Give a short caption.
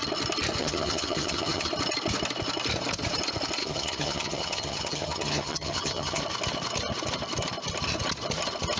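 Fairbanks-Morse Z 'headless' stationary engine running with a steady, rapid, even clatter.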